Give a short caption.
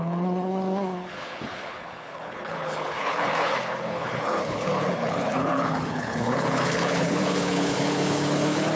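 Rally cars, among them a Subaru Impreza, driven flat out past the camera one after another on a gravel stage. The engines rev up and drop back through gear changes, and the tyres scrabble over loose gravel. There are about three passes.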